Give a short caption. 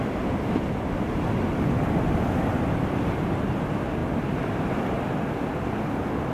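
Strong ocean surf breaking and washing up a sandy beach: a continuous rush of waves, swelling slightly in loudness as each wave breaks.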